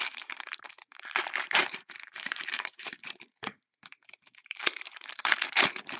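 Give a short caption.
Plastic wrapping crinkling and tearing as a sealed box of 2014 Select football cards is opened by hand.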